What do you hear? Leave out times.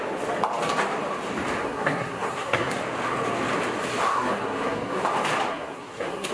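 Bowling alley noise: bowling balls rolling and pins crashing on several lanes, a series of separate clatters and knocks over a steady rumble, with faint voices.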